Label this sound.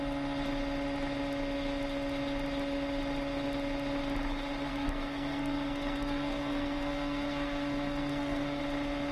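vehicle engine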